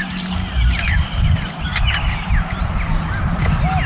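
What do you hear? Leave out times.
Pondside wildlife at dusk.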